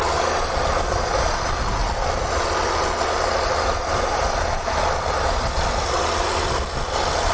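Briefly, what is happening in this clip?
Fishing boat's engine running steadily at cruising speed under way, a loud continuous rumble and low hum mixed with the rush of water along the hull.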